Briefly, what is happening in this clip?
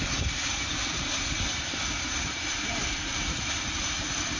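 A 1938 band sawmill running.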